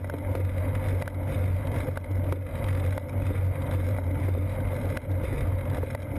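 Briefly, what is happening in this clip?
Steady low rumble of wind and road vibration picked up by a seat-post-mounted GoPro Hero 2 on a moving bicycle, with a few small knocks from bumps in the road.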